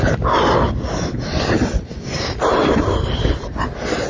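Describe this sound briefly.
A person breathing heavily close to the microphone.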